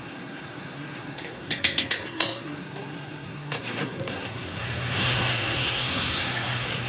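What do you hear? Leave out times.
Clusters of light metallic clinks and taps, as of steel parts and hand tools being handled and struck.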